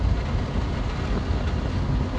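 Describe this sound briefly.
Heavy wind and road noise from a BMW M2 Competition at speed on track. The car's twin-turbo straight-six is faint underneath.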